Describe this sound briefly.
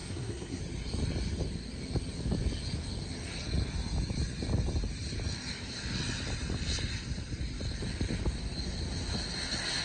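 ATR 72-600's Pratt & Whitney PW127M turboprop engines running at low power as the aircraft taxis, a steady propeller drone and turbine whine.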